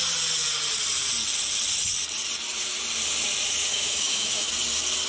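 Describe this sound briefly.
Angle grinder with a quarter-inch double-blade wheel cutting out the cracked mortar joints of a concrete block foundation wall. It makes a steady, harsh grinding, and the motor's tone wavers as the wheel bites and eases.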